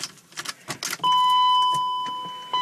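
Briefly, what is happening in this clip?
A 1997 BMW 328is's ignition is switched on: a few key clicks.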